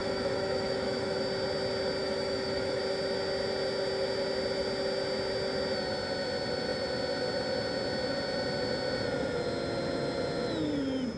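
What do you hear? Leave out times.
Electric ducted-fan motors of a Freewing F-22 RC jet, heard from its onboard camera, whining steadily under rushing air, the pitch stepping slightly a few times with throttle changes.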